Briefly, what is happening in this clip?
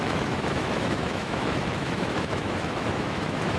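Flaxseeds being dry-roasted and stirred with a metal spatula in a metal kadhai: a steady gritty rustling and scraping of seeds across the pan.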